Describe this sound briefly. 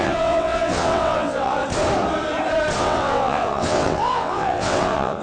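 A crowd of men doing matam.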